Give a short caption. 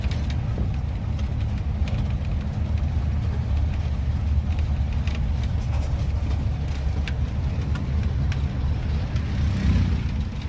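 Engine drone and road noise heard inside the cab of a moving truck.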